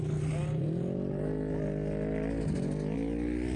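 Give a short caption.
Side-by-side UTV engines working off-road.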